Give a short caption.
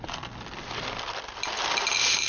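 Sandpaper rubbed by hand across a wooden board.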